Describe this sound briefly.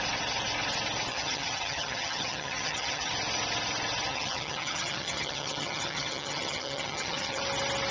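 An engine running steadily at an unchanging speed.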